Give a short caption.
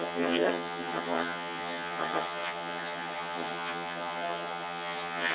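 Steady, high-pitched insect chorus.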